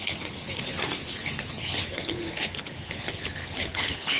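Footsteps of a person walking on a paved street: faint light clicks roughly once a second over low background noise, with a brief high tone near the end.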